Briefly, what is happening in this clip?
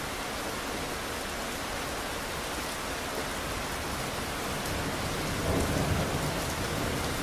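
Steady heavy rainfall during a thunderstorm.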